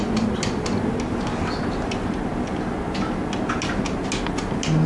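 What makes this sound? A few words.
keyboard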